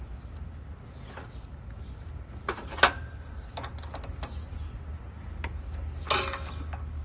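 Small metal clicks and clinks of a bolt and nut being fitted to the positive terminal of a lawn tractor battery, with the loudest clicks about three seconds in and again near six and a half seconds in. A steady low hum runs underneath.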